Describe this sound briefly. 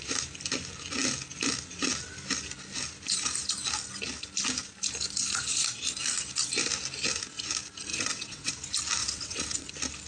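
Hard clear ice being bitten and chewed close to the microphone: a dense, irregular run of sharp cracks and crunches, with chunks of ice clinking against each other.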